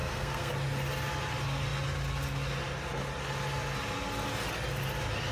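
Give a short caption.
Roomba 620 robot vacuum running over rolled oats: a steady motor and brush hum with a higher whine that comes and goes, and now and then a sharp click.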